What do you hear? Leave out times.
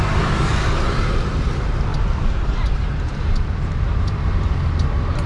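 Steady low road and engine rumble heard from inside a moving car.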